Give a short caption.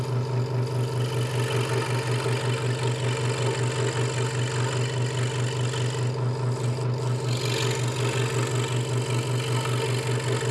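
Hegner Multicut 2S scroll saw running at steady speed, its blade stroking up and down through a thin wooden board. A steady hum with a fast, even chatter from the blade strokes.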